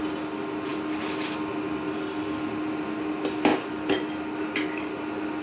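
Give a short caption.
Hands mixing sliced onions with spices and gram flour in a stainless steel bowl: soft rustling and squishing, with a few light knocks and clinks against the bowl.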